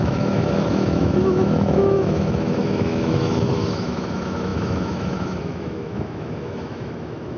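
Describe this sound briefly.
Two-stroke Kawasaki Ninja RR motorcycle engine running steadily at road speed, heard from the rider's seat with wind noise.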